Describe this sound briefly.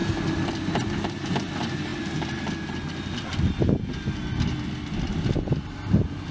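International DT466E 7.6-litre inline-six diesel engine of a 2000 International 4900 truck running, with frequent knocks and rattles.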